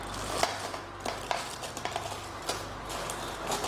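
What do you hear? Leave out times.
Plastic packaging crinkling and rustling as a ceiling-fan blade in a plastic bag is handled and pulled out of it, with irregular crackles and a few sharper snaps.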